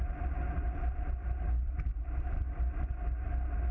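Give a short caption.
Wind buffeting a bike-mounted GoPro on a fast road-bike descent: a loud, steady, low rumble, with a wavering hum above it.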